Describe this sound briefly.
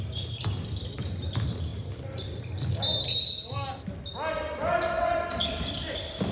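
Live basketball game sound in a gymnasium: the ball bouncing on the hardwood court amid players' and spectators' voices, echoing in the hall.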